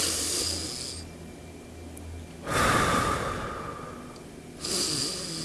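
Three deep breaths taken in succession as a layered breathing exercise, each a rush of air lasting a second or more. The first and last carry a thin high whistle from a congested nose.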